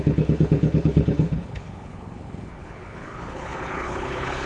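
Motorcycle engine running with a rapid, even pulsing beat, cutting off about one and a half seconds in. A fainter engine hum then rises toward the end.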